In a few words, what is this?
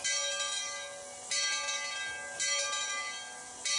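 locomotive bell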